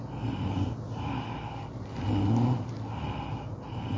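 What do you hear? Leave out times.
A group of people doing loud rhythmic dhikr together.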